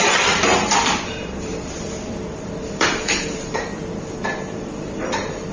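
Aluminium pan being handled on a stone counter: a loud scraping rush at the start, then a few light knocks and clinks of metal.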